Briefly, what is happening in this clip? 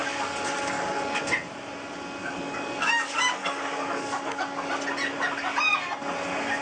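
Chickens clucking and calling in short bursts of pitched calls, a few at a time, over a steady low background hum.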